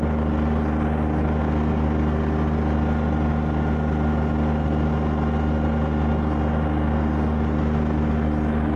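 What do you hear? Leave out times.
Kubota BX2680 tractor's three-cylinder diesel engine running at a steady speed, driving a rear-mounted snow blower that is throwing snow. It makes an even, unbroken drone.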